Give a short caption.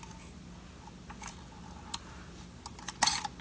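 Scattered small plastic clicks and clatters from a toy front-load garbage truck's forks raising and tipping a miniature dumpster.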